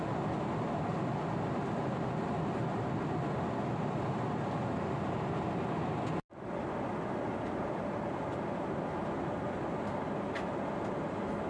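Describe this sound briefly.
Steady cabin noise of a Boeing 777-300 in cruise: an even, low rush of airflow and GE90 engine noise heard from a window seat beside the engine.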